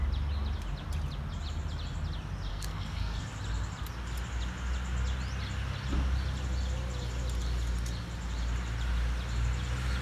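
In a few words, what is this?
bowsaw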